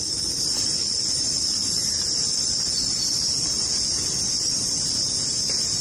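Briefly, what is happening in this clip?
Steady insect chorus of crickets, a continuous high-pitched shrill that holds level with no pauses.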